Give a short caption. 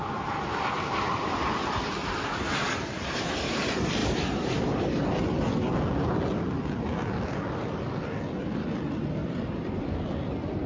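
Jet engine noise from a formation of BAE Hawk trainer jets flying past.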